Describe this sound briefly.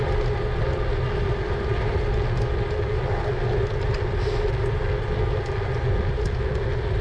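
E-bike under way: a steady motor hum over a heavy low rumble of wind and road noise on the microphone.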